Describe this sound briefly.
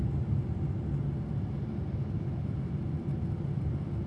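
Boeing 747 jet engines and rushing airflow heard inside the passenger cabin as a steady low rumble during the climb after takeoff.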